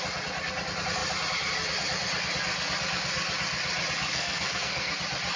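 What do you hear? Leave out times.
Old stationary diesel engine running steadily, driving a circular sawmill blade, with a high steady whine over the engine's firing.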